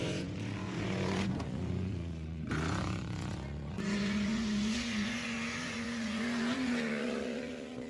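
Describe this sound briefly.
Off-road 4x4 race vehicles' engines held at high revs as the tyres spin through soft mud. The engine note is loud and steady.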